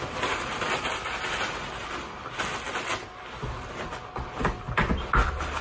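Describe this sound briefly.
Rustling and light clicks and knocks as small cupcake decorations and containers are handled on a table by someone in an inflatable dinosaur costume. There is a cluster of clicks late on.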